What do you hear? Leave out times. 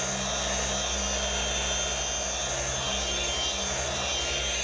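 Cordless polisher running steadily as it buffs car paint with a fine-cut pad and polish.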